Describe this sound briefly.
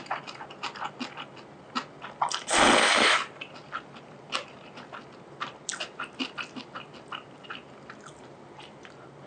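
Shin Ramyun instant noodles being slurped from a bowl.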